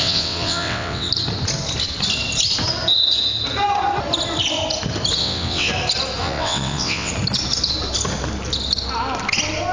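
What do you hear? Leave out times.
Sounds of a basketball game in a gym: players' voices and shouts over the bouncing of the ball.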